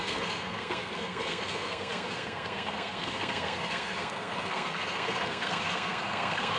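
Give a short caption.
TU7 narrow-gauge diesel locomotive hauling coaches past.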